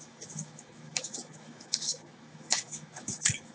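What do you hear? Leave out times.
2017-18 Panini Prizm basketball cards being leafed through one at a time by gloved hands: faint, scattered scratches and clicks of card sliding against card.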